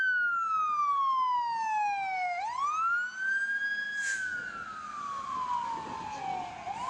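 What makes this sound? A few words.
fire truck siren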